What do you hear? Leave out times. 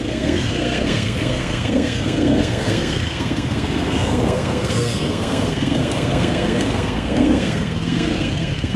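KTM EXC-F 250 four-stroke single-cylinder dirt bike engine heard up close on board, revving up and down under changing throttle over rough ground.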